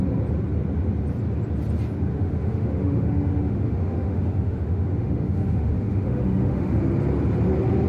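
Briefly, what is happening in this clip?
Cummins C 220-20 inline-six diesel of a BMC Belde 220-CB bus, heard on board, running steadily.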